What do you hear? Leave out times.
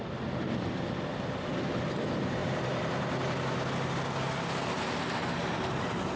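Diesel semi trucks driving slowly past, their engines running steadily.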